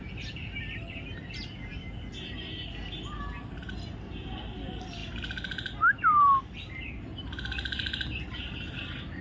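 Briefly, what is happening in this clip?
Green parakeet giving soft, buzzy chattering chirps.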